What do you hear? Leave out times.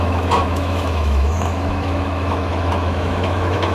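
Caterpillar 320C L hydraulic excavator's diesel engine running steadily under load.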